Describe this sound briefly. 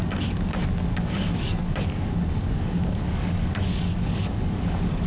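Chalk writing on a blackboard: short scratches and taps of chalk strokes in irregular runs, over a steady low hum.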